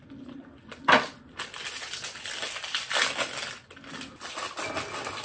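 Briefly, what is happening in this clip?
Snack packaging being opened and handled: plastic wrapping crinkling and a cardboard box rustling.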